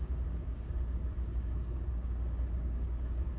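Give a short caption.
Steady low rumble inside an NJ Transit Multilevel passenger coach running at speed, with a few faint ticks over it.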